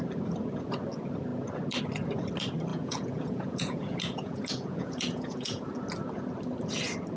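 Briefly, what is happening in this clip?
Close-up chewing of a hand-fed mouthful of rice and buffalo meat, with frequent short, sharp wet clicks and smacks of the lips and mouth at an irregular pace. A low steady hum runs underneath.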